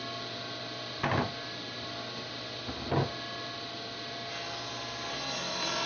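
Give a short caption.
Table saw running steadily.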